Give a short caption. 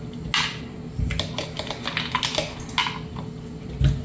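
Beet chunks dropped one by one into a plastic blender jar of liquid ingredients: a scatter of light taps and clicks with a few soft thuds.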